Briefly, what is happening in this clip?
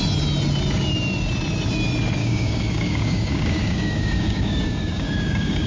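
Yak-42D's Lotarev D-36 turbofan, heard loud from the cabin beside the engine: a steady roar with a low hum and a high whine.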